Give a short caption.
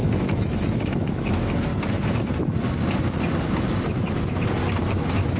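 A heavy goods lorry's diesel engine running while it drives, heard from inside the cab, with a steady rattle of the cab throughout.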